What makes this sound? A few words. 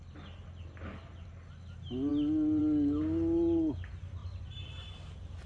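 animal call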